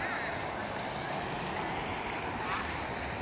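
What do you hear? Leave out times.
Steady outdoor background noise with scattered faint bird calls.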